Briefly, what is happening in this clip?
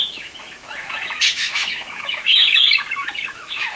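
Pet budgerigars chattering: bouts of rapid, short chirps and warbles with short pauses between them.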